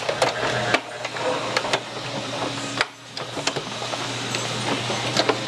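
Singer Heavy Duty sewing machine running as it stitches a seam through fabric: a steady motor hum with quick needle ticks, breaking off briefly about halfway and starting again.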